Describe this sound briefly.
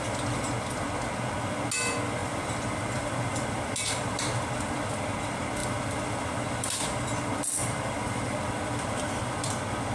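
Metal spatula and spoon clinking and scraping against a stainless steel wok as stir-fried noodles are tossed, in scattered separate strikes.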